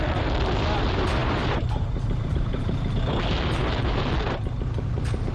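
Paramotor engine and propeller running in flight, a steady low drone, with wind rushing over the microphone that swells and fades twice.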